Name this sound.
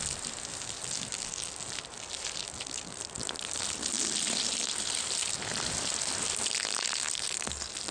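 campfire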